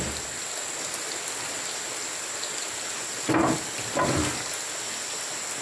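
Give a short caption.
Wooden boards knocking and clunking against a wooden plank box as they are laid and fitted: about a dozen irregular knocks, some in quick pairs.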